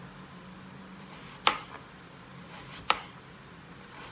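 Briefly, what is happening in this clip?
Kitchen knife slicing through a peeled hairy gourd (green marrow) on a plastic cutting board, with a sharp knock each time the blade meets the board: about a dozen irregularly spaced cuts.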